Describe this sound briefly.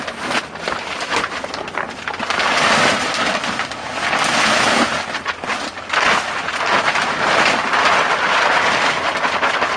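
Composted horse manure pouring out of a plastic sack into a fabric grow bag: a rough rustling and crinkling of the sack and the falling manure.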